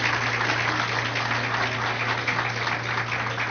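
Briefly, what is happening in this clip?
Audience applauding.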